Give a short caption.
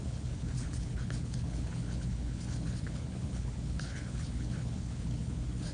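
Thin-tipped red Sharpie marker scratching across paper in short, irregular squiggly strokes as swirl designs are drawn, faint, over a steady low hum.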